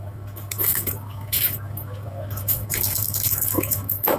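Black cellophane tape being pulled off its roll and wrapped around a broken plastic eyeglass temple: short bursts of crackly peeling and rustling, busiest about two and a half seconds in, with a sharp, louder crackle near the end.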